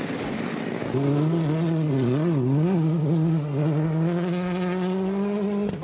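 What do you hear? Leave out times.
Hyundai World Rally Car's engine being driven hard at speed.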